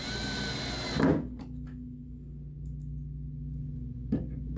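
Cordless drill/driver running to drive a hinge screw back into its press-in plug in an MDF door. It stops about a second in with one sharp click, then runs again near the end.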